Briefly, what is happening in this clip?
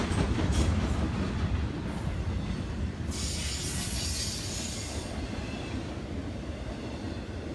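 Intermodal freight train of highway trailers on flatcars rolling past close by.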